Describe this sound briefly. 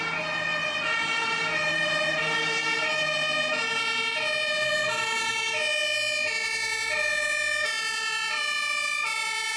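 Two-tone sirens (Martinshorn) of German fire engines sounding high-low-high-low.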